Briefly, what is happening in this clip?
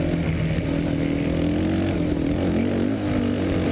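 Yamaha Warrior 350 ATV's single-cylinder four-stroke engine running hard and heard from on board, its pitch rising and falling as the throttle is opened and closed over the dirt course.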